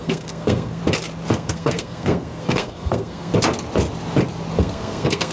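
Footsteps of sneakers climbing aluminium grandstand stairs at a brisk pace, about two and a half footfalls a second, thinning out near the end.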